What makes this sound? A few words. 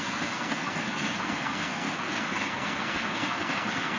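freight train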